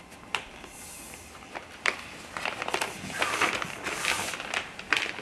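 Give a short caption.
Reflector fabric rustling and crinkling as a flexible pole is fed through its elastic pull pocket, with scattered light clicks of the pole being handled.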